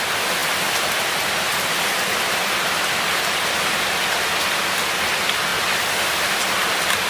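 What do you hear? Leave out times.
Steady heavy rain: an even, unbroken hiss of downpour.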